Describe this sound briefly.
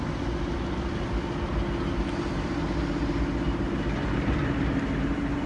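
Diesel locomotive approaching slowly, its engine a steady low drone.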